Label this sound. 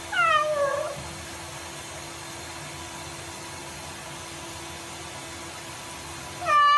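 cat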